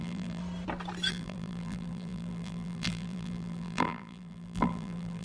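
Knife cutting through broccoli stems and knocking on a wooden cutting board: about five sharp, irregular knocks, the loudest about two-thirds through.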